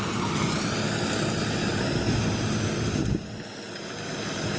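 Drone propellers whining, with a steady low rumble underneath. The sound drops suddenly a little over three seconds in, then slowly builds again.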